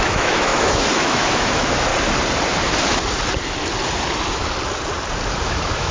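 Surf washing over lava rocks at the water's edge: a steady hiss and rush of churning white water, a little louder in the first second or so.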